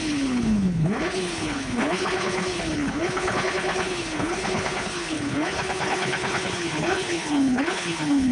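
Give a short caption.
Sport motorcycle engines revved in place.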